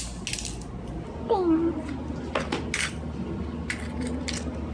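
Sharp clicks and clacks of small hard objects being handled and knocking together, about seven in all and unevenly spaced, the loudest just after the start. About one and a half seconds in comes a short voice-like sound that falls in pitch.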